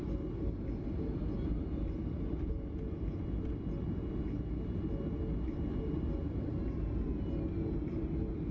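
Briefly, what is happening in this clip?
Inside the cabin of a Boeing 737-800 taxiing: steady rumble from its CFM56-7B engines at low taxi thrust.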